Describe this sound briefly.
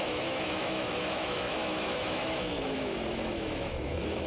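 Dirt late model race car's V8 engine at racing speed, heard from a camera mounted on the car.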